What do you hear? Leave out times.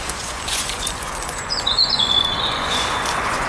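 Dry fallen leaves and forest-floor litter rustling and crackling as hands dig around and pull a porcino mushroom out of the ground.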